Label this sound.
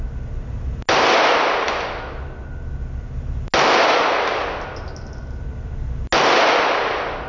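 pistol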